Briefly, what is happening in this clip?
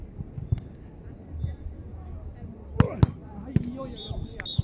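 Beach volleyball rallies: a series of sharp slaps of hands and forearms striking the ball, with a few short shouts from the players.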